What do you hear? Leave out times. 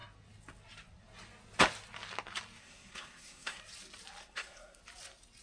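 Irregular knocks and clatters.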